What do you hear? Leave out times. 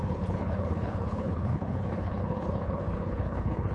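Golf cart driving along a dirt woodland trail, heard from aboard, its motor running with a steady low hum.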